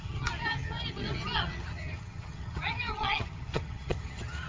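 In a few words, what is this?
voices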